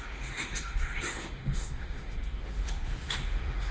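A man chewing a mouthful of pork, with repeated wet clicks and smacks of the mouth.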